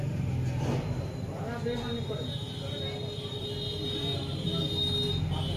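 Steady low background rumble with a faint voice-like murmur. A steady high whining tone joins about one and a half seconds in and holds.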